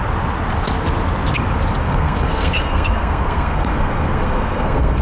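Tennis balls being struck by rackets during doubles play: a few sharp, scattered impacts, the strongest about half a second in and another later on, over a steady low rumble.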